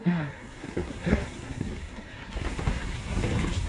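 Mountain bike descending a rough forest trail: tyres running over dirt and roots with the bike rattling, plus wind rumble on the microphone that grows louder in the second half as speed picks up.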